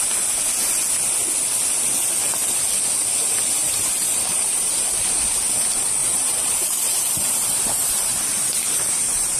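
Steady high-pitched buzzing of a cicada chorus in summer scrub, with a few faint clicks. It cuts out for a split second near the end.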